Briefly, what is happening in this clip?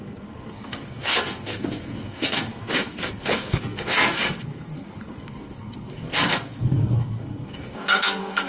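Tiling hand tools clinking, tapping and scraping on hard surfaces.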